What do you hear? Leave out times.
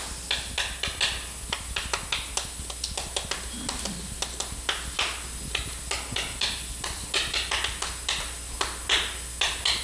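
Chalk writing on a chalkboard: a quick, irregular run of light taps and short scratches as each stroke is made.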